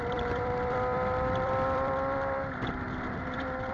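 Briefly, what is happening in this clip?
Motorcycle engine heard onboard at hard track pace: its note climbs steadily through each gear and drops sharply at each gear change.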